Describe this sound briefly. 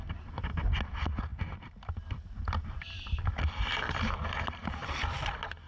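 Wind rumbling on a wrist-mounted camera's microphone during a parachute landing, with many sharp knocks and clicks from the harness and the camera being jostled.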